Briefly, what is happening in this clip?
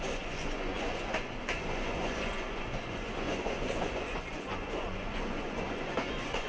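Moving passenger train heard from inside the carriage: a steady rumble, with the wheels clattering over the rail joints and scattered sharp clicks.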